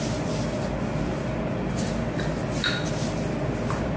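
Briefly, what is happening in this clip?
A knife and a wooden rolling pin clicking and knocking on a kitchen countertop as they are handled and set down.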